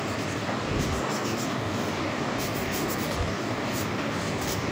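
Pencil scratching on drawing paper in short strokes now and then, over a steady background hiss.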